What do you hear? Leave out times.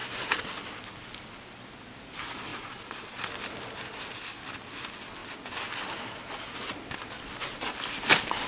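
Disposable diapers (Pampers Pure and Pampers Baby-Dry) rustling and crinkling as they are handled, unfolded and flexed by hand.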